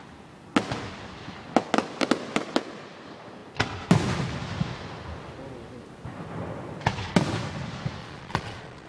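Aerial firework shells bursting: about a dozen sharp booms at uneven intervals, with a quick string of smaller pops between about one and a half and two and a half seconds in, each boom trailing off briefly.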